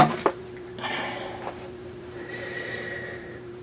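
A sharp click about a quarter second in as the RCA 4X555 tube radio is switched back on, then faint breathy noise over a steady low hum.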